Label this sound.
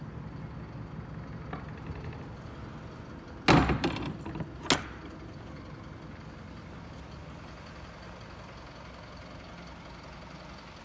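truck engine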